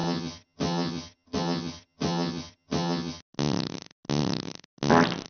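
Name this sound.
fart sound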